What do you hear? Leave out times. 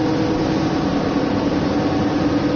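Interior of an Alexander Dennis Enviro 300 single-deck bus on the move.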